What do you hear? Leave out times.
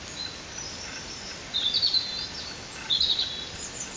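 Songbirds singing faintly over a steady background hiss.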